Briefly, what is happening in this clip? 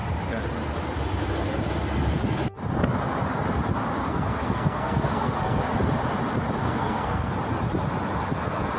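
Steady outdoor noise at a lakeshore, mostly wind on the microphone with traffic behind it and faint voices of people nearby.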